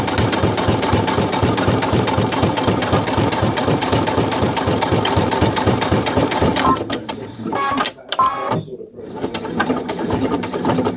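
Brother Innov-is V5 computerized sewing machine stitching through fleece at speed, a fast, even run of needle strokes. The stitching stops about two-thirds of the way in, leaving quieter, scattered sounds.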